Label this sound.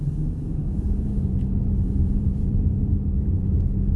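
car interior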